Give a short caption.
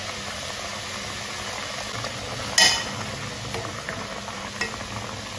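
Pot of water with cubed potatoes boiling steadily, bubbling, while a metal spoon stirs them.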